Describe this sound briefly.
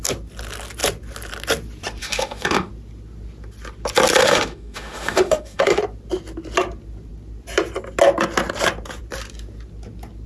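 Hands handling slime and modelling clay in plastic cups: irregular short clicks and rubbing sounds.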